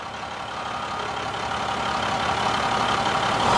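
International dump-plow truck's diesel engine running while the hydraulic hoist raises the dump body, getting gradually louder, with a thin rising whine starting near the end.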